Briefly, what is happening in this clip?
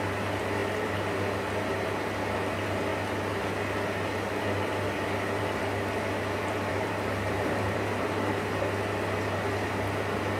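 Electrolux EWF 16589 W front-loading washing machine running its drum with laundry and water inside: steady sloshing and churning of water over a constant low motor hum.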